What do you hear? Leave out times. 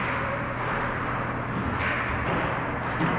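Ice hockey rink during play: a steady hum of arena noise with scattered sharp knocks of sticks, skates and puck.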